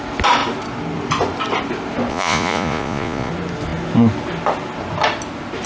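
Scattered light clicks and knocks of sushi plates and chopsticks being handled at the table, about seven in all, at irregular intervals.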